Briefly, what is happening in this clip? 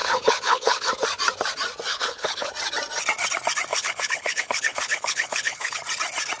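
Steel knife blade scraped quickly back and forth by hand on a wet whetstone in a fast, even rhythm.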